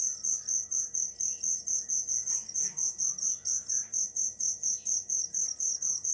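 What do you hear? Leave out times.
Cricket singing a continuous high-pitched trill of rapid, even pulses.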